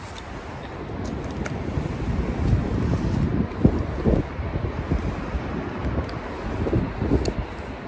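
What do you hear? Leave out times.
Wind noise on a handheld phone's microphone over faint outdoor ambience.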